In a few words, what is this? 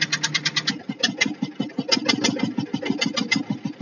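boat engine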